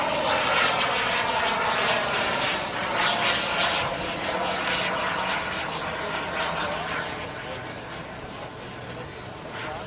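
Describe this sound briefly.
Kerosene turbine engine of a Viper model jet in flight, a jet roar with the sweeping, phasing tone of a flyby.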